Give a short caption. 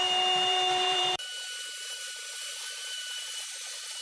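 Electric router with a quarter-inch down-shear bit running at full speed and cutting a 5/16-inch-deep pocket into a wooden table saw top, guided around a template: a steady high motor whine over the rasp of the bit in the wood.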